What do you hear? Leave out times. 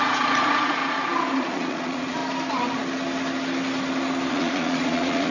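Factory machinery running with a steady hum, a constant low tone held throughout.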